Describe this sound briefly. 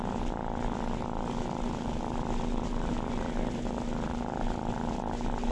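A kitten purring steadily up close while it is being petted.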